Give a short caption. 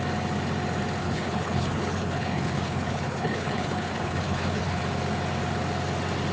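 John Deere 5045E tractor's diesel engine running steadily under load while pulling a moldboard plow, heard from the operator's seat.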